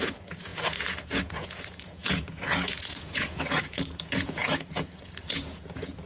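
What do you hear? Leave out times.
Hands squeezing and pulling apart fluffy white slime, giving a dense run of crackling, popping and sticky tearing sounds.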